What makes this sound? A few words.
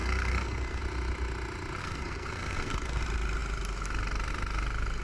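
kart engine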